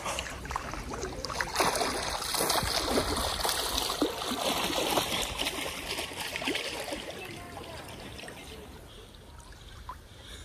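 Lake water lapping and making small splashes right at the microphone, an irregular patter of little wet ticks that grows fainter in the second half.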